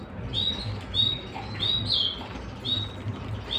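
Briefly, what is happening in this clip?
Caged canaries chirping.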